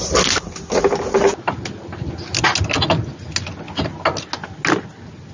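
Socket wrench clicking and clinking on the 14 mm banjo bolt that holds the brake hose to the front brake caliper as it is undone: a run of irregular metal clicks, with one louder clack about four and a half seconds in.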